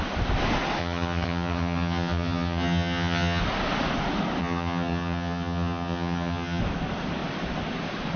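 Ocean surf washing in with a steady hiss, while wind buffets the microphone in low rumbling gusts, the strongest about two seconds in.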